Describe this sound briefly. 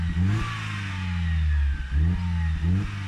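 Mercedes-Benz SLK 200 Kompressor's supercharged four-cylinder engine, heard at the exhaust, idling steadily.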